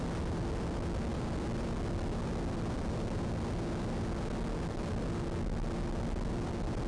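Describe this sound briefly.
An ultralight trike's engine droning at a steady cruise in flight, with strong wind rushing over the microphone in the open cockpit.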